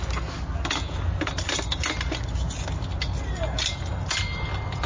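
Sharp metal clicks and clanks of an equipment winch's mounting bracket and locking pin knocking against the steel leg of an MSA confined-space tripod as the bracket is fitted on, at irregular intervals.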